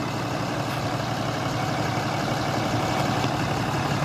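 2012 Ram 5500 tow truck's 6.7-litre Cummins turbo-diesel idling steadily.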